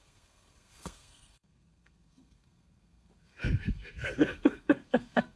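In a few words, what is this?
puppy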